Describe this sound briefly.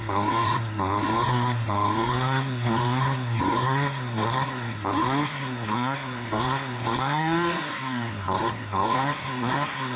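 Two-stroke Poulan chainsaw engine, running without bar or chain.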